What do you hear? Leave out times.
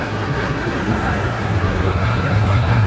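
Boeing 767-300's twin jet engines spooling up to takeoff thrust, heard from behind the aircraft.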